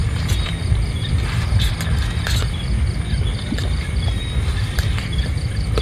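Night insects chirping in a steady pulsing trill, about four to five pulses a second, with scattered sharp clicks and knocks over a low rumble.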